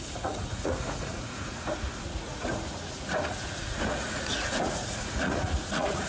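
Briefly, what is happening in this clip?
USATC S160 2-8-0 steam locomotive No. 6046 pulling away slowly.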